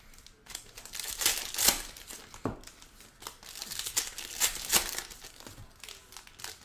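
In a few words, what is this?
card pack wrapper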